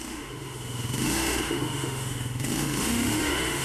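ATV engine revving under load while the quad sits stuck in deep mud, hung up on its underside. The revs climb about a second in and rise higher again in the second half.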